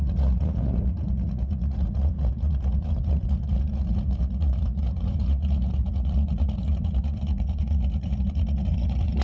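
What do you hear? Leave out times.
High-performance powerboat engines idling and running at low speed, a deep steady rumble.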